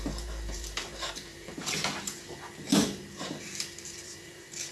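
Small ticks and taps from handling a circuit board and soldering iron, with one sharp click about three seconds in, over a steady faint hum.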